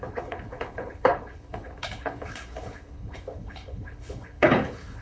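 Scattered knocks and clatter of hands and tools on wooden subwoofer cabinets being assembled, with a louder thump about a second in and a heavier one near the end.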